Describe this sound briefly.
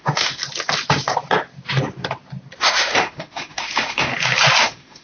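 Foil hockey card pack wrappers crinkling and tearing as packs are handled and ripped open by hand, in short irregular bursts.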